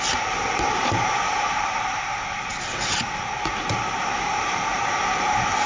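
Pokémon trading cards being slid one at a time off the front of a hand-held stack and onto the back: a short papery swish about every three seconds, with light taps between, over a steady hiss.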